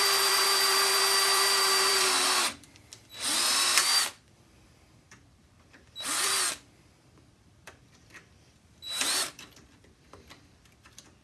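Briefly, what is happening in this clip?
Cordless drill boring out a rusted steel screw head with a bit the size of the screw, to free a corroded window pivot bar. A short burst.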